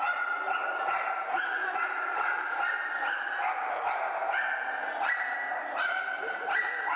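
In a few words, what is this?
dog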